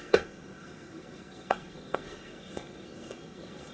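A kitchen knife knocking against a floured board: one sharp click about a third of a second in, then a couple of lighter taps as the blade is pressed down through sticky scone dough.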